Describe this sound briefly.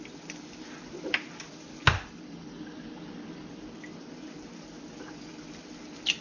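Eggs cracked on the rim of a small bowl.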